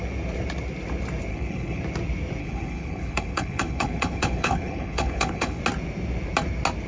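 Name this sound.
clicks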